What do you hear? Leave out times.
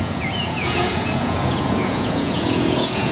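Road traffic with an Isuzu car-carrier truck passing close by, its diesel engine running, under a steady traffic noise with faint bird chirps.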